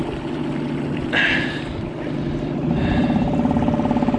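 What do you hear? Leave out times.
Inflatable boat's outboard motor running steadily under way.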